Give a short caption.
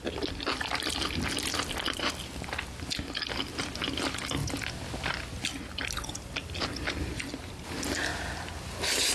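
Close-miked eating of curry pad thai noodles: wet chewing with many small mouth clicks and a few louder slurps as noodles are drawn in from chopsticks.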